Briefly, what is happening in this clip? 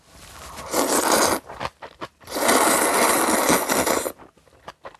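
Close-miked eating.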